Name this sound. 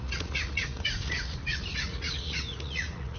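bird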